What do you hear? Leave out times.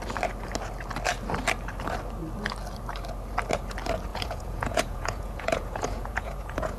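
Golden retriever chewing a dried pig ear: irregular sharp crunches and cracks coming in clusters.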